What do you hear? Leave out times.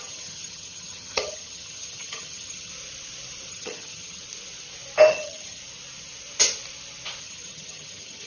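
Peanut peyek crackers frying in hot oil in a stainless steel wok: a steady sizzle, with a metal ladle and spatula now and then clinking and scraping against the wok.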